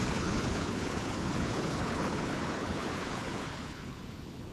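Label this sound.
ocean waves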